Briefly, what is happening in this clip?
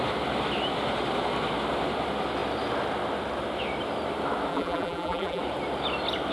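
Electric multiple-unit local train approaching slowly, heard as a steady rushing noise.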